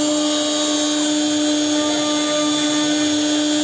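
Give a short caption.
CNC wood router's spindle whining at one steady pitch with its overtones, over the rough noise of the bit carving a relief pattern into a wooden door panel.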